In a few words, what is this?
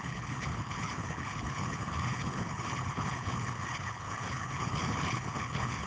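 motorcycle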